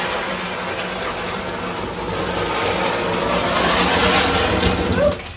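Ground spinner firework (chakri) spinning on the floor, a steady hiss of burning powder that dies away about five seconds in as it burns out.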